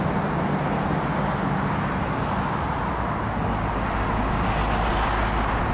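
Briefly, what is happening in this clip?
Twin Honeywell HTF7500E turbofans of an Embraer Legacy 450 business jet at takeoff power, a steady distant roar through the takeoff roll and climb-out. Road traffic rumbles underneath.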